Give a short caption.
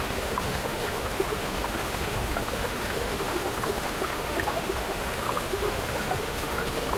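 Small waterfall splashing down between boulders into a rock pool: a steady rush of falling water.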